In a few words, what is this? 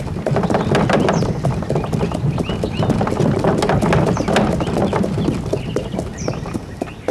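horse hooves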